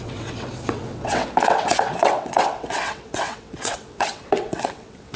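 Utensil scraping and knocking against a stainless steel mixing bowl as icing is worked out of it: a run of sharp, slightly ringing knocks, about three a second, that starts about one and a half seconds in.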